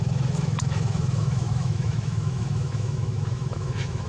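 Steady low drone of an idling engine, with a sharp click about a second in.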